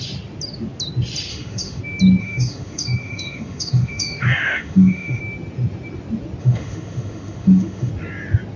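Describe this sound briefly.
Birds calling in trees.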